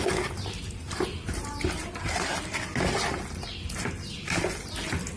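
Metal spoon stirring raw chicken pieces through a thick yogurt-and-spice marinade in a plastic bowl, with irregular clicks and scrapes as the spoon knocks against the bowl and the meat.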